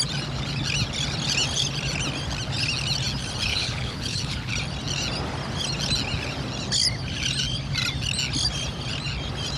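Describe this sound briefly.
A large mixed flock of gulls and terns calling without a break: many short, high calls overlapping into a constant chatter, with a faint low steady hum underneath.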